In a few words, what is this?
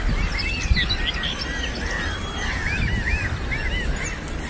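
birds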